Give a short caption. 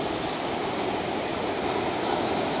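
Ocean surf breaking and washing up a wide, flat sand beach: a steady rush of waves.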